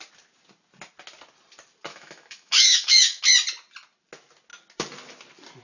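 Sun conure giving three loud, harsh squawks in quick succession about three seconds in, with light scratching clicks before and a brief rustling thump about five seconds in.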